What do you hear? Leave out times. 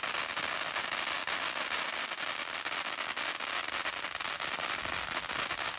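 Ground fireworks fountain spraying sparks with a dense, continuous crackle and hiss.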